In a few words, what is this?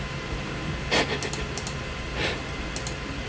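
computer clicks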